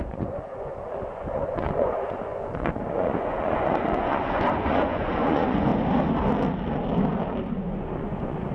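Jet noise from a Su-27 fighter's twin AL-31F afterburning turbofans as it flies a display pass: a steady rumbling that swells and deepens about two and a half seconds in and stays loud.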